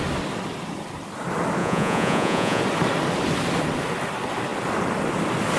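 Ocean surf rushing steadily, easing about half a second in and swelling again soon after.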